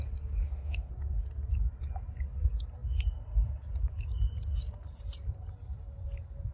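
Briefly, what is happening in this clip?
Macaque chewing and biting into ripe mango: soft, wet mouth sounds and small clicks.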